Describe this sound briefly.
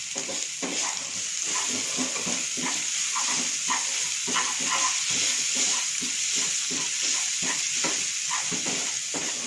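Crushed garlic and spices sizzling in oil in a non-stick frying pan while being stirred with a wooden spatula. A steady sizzle runs under frequent short scrapes and taps of the spatula against the pan.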